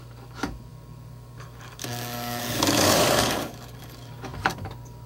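Marx 666 toy steam locomotive's electric motor whirring as it runs along the track, growing louder for about a second and a half in the middle and then fading, over a low steady hum with a few faint clicks. It is running smoothly, its wheels and contact plate freshly cleaned.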